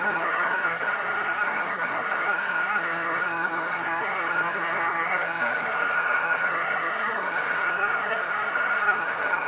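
Loud, steady cabin noise of a Mi-8MTV-1 helicopter with its twin turboshaft engines and rotor running, a steady high whine running through it.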